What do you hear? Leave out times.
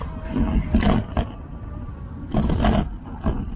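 Bicycle riding noise: a steady low rumble of wind and tyres.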